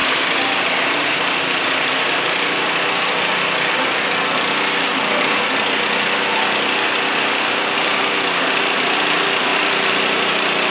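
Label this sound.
garden tractor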